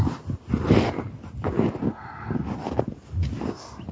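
Footsteps in snow: a run of uneven, fairly quiet crunches as someone walks through it.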